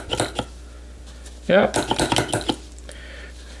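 A few quick light clicks as a rag is pressed down on the spring-loaded pump plate of an alcohol dispenser, drawing isopropyl alcohol up into the dish.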